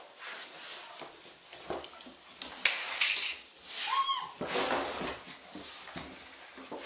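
German Shepherd puppies scuffling and scrambling about, with a single short whine about three and a half seconds in.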